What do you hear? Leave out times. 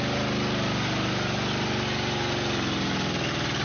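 Mud-bogging pickup truck's engine revving hard and dropping back, over and over, as the truck churns through deep mud.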